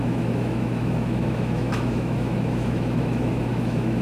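Room tone dominated by a steady low electrical-sounding hum, with a faint click about two seconds in.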